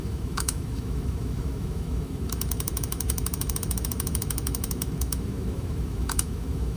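Controls on an ultrasound console being clicked: a quick double click, then an even run of detent-like clicks at about a dozen a second for two to three seconds, and another double click near the end. Under it runs a low steady room hum.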